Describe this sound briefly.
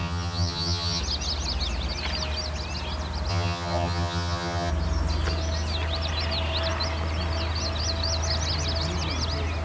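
Songbirds chirping and singing in a busy chorus of quick high chirps, over a steady low rumble.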